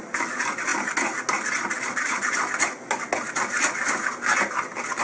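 A fork stirring thick mayonnaise-based sauce in a wooden bowl: a continuous run of irregular wet scrapes and small clicks as the tines drag through the sauce and knock against the bowl.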